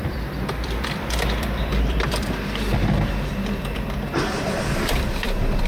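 Volkswagen Gol Trend's four-cylinder engine running at idle, a steady low hum heard from the driver's seat, with scattered light clicks and knocks.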